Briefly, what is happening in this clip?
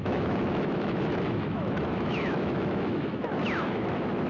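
Loud, continuous small-arms gunfire in long stretches broken by short pauses, with several short falling whistles over it.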